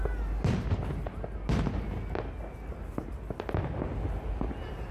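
Aerial fireworks exploding: two big booms about a second apart near the start, followed by a scatter of smaller, sharper cracks and pops.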